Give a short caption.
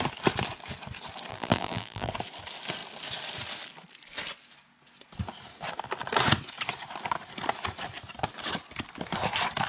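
Wrapping of a box of Panini Prestige football cards being torn open and crinkled, in irregular bursts with short pauses and small clicks.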